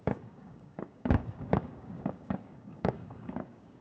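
Aerial firework shells bursting one after another: about nine sharp reports in four seconds, irregularly spaced, the loudest a little over a second in.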